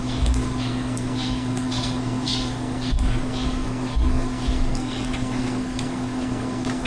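Irregular light clicking of a computer mouse, a few clicks a second, over a steady low electrical hum.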